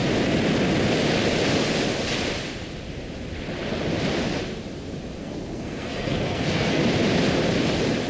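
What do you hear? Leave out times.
Ocean surf: waves breaking and washing in.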